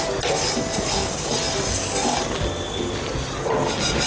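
A spatula stirring and scraping dry-roasted fennel seeds in a kadhai, faintly, with one sharp click about half a second in; the seeds are now done roasting.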